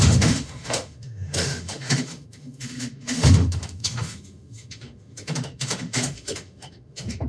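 Clanks, knocks and rattles of a kitchen faucet being handled and fitted in a stainless steel sink, with heavier thumps at the start and about three and a half seconds in.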